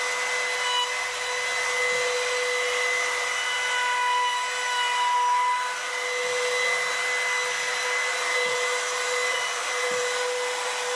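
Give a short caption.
Compact trim router running at full speed with a steady high whine, its bit planing the surface of a walnut slab as it is pushed along a homemade router sled to flatten it.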